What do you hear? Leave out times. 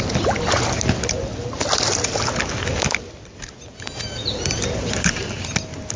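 Handling noise on a handheld phone's microphone: scattered clicks and rubbing.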